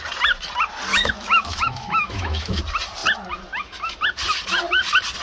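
Pomeranian puppies whimpering and squeaking: a run of short, high calls that rise and fall, two or three a second.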